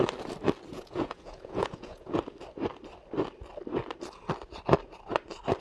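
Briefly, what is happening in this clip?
A person biting off and chewing packed chunks of shaved ice close to the microphone.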